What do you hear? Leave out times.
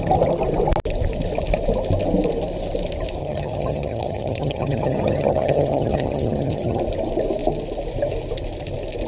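Scuba diver's exhaled bubbles gurgling and rumbling past an underwater camera.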